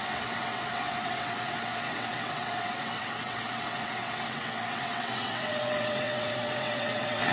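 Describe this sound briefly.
2013 Twin Bird DD Cyclone canister vacuum running through its hose, with a steady high motor whine.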